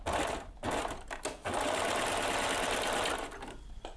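Serger (overlocker) stitching: a few short bursts, then a steady run of about two seconds before it stops. It is sewing over a short stretch of seam to lock it so the threads will not unravel.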